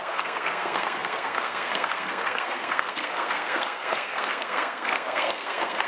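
Audience applauding steadily, dense hand-clapping.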